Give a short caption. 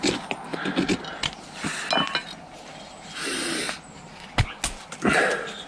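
Handling sounds of knife whittling: scattered sharp clicks and knocks as a knife and a dry hazel stick are worked and knives are set down on and picked up from a wooden stump.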